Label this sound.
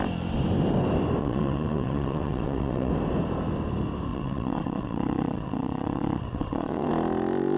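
dirt bike engine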